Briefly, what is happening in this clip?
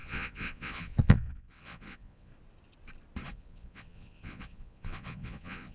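A backpack being handled and opened with gloved hands: fabric rustling and scraping in quick strokes.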